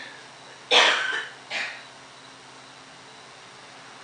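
A person coughing: one sharp cough about a second in and a smaller one shortly after.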